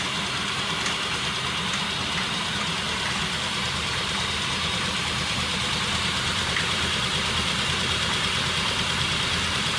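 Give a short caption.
Home-built magnet crank mechanism driven by small 12-volt DC electric motors, running steadily with the hum of the motors and a fast, even clatter from the moving linkages.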